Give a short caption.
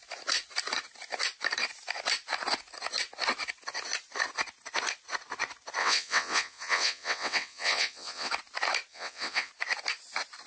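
Fingers tapping on the lid of a white ceramic salt dish.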